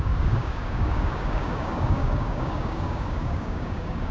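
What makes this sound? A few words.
wind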